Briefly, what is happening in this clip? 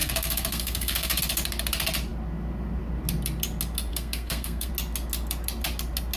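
Signalex 402L electromechanical seven-segment displays flipping their segments.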